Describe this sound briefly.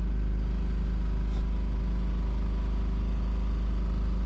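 A small sailboat's motor running steadily at an even speed as the boat motors along under power.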